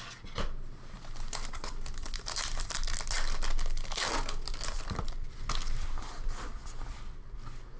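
Foil wrapper of a Panini Select football card pack being torn open and crinkled by hand: an irregular run of tearing and rustling, loudest about two and a half to four and a half seconds in.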